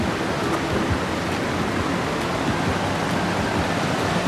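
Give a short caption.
Waterfall rushing steadily as the water pours over a rock ledge.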